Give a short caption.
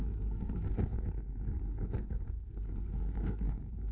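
Steady low rumble of wind buffeting the microphone and bicycle tyres rolling over a packed dirt and gravel trail while riding.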